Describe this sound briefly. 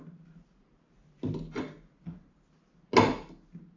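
Pieces of soft Medjool dates dropped into the stainless steel bowl of a Bosch Cookit kitchen machine, each landing with a short thud.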